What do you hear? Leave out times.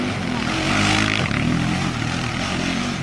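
Quad bike (ATV) engine running and revving as it is ridden hard around a dirt track, its sound swelling and fading as it passes close and moves away.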